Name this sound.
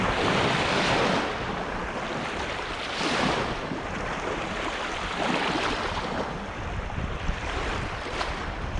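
waves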